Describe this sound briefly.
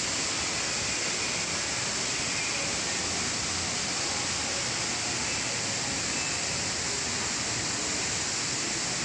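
Indoor ornamental waterfall pouring off an artificial rock wall into a pond: a steady, even rush of falling water.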